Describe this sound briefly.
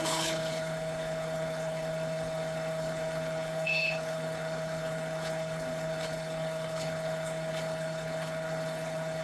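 Optical DVD-RW drive spinning a boot CD up to speed in a Dell Dimension XPS T550.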